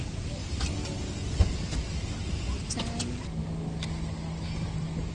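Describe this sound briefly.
Airliner cabin noise.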